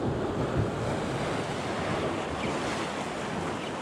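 Steady rush of sea waves and water, with wind buffeting the microphone.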